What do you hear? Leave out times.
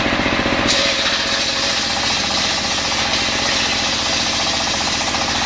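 Homemade engine-driven circular saw running steadily as its blade rips a coconut-wood log lengthwise into block stock.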